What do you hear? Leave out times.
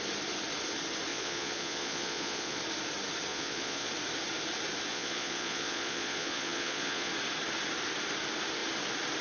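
Multi-blade block cutter's water-cooled circular saw blades cutting through a stone block: a steady, loud grinding hiss of blades and water spray that runs on without change.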